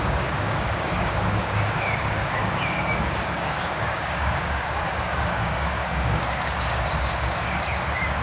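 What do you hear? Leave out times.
Wild birds singing over the steady rush of a river.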